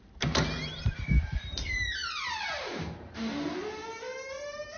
Sound effects > Other
Cell/Vault door open, creak and slam
This is a field recording of a heavy, armoured door opening and closing in a police custody centre somewhere in the North of England. The first 'bleep' is the sound of the access card triggering the lock, followed by the creak of opening, the creak of the door closing on the shutter before the reverberant 'slam' of the door itself closing. Recorded using the iPhone voice memo app with the stock microphone, in a 3x5m concrete room.
carceral-systems, dungeon